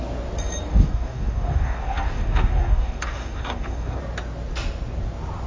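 Hands working a car horn's wiring connector and mounting bracket: a series of sharp plastic and metal clicks, with a dull thump about a second in.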